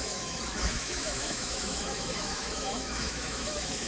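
Handheld hair dryer blowing steadily, a constant airy rush, while hair is blow-dried over a round brush.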